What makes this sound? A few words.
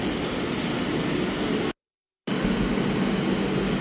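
machine hum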